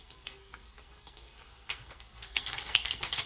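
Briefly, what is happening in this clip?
Typing on a computer keyboard: a few single clicks.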